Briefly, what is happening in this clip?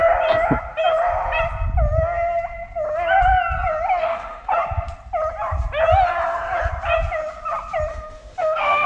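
A pack of beagles baying together on a rabbit's track, many voices overlapping in a near-continuous chorus with only brief lulls.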